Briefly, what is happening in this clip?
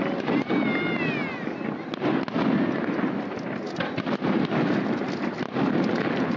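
Aerial fireworks shells bursting in the sky, a continuous run of many sharp bangs one after another.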